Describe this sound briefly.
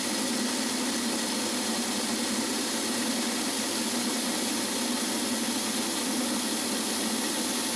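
Myford ML7 lathe running under a cut, its tool turning down a metal bar: a steady mechanical whir with cutting noise.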